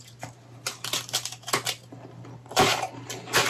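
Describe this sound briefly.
Close-up crunching and chewing of mouthfuls of powdery shaved ice, a dense crackle in runs, with a red plastic spoon scraping and scooping the ice on a plate.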